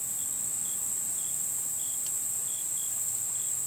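Steady high-pitched chorus of insects, with faint short chirps recurring about every half second.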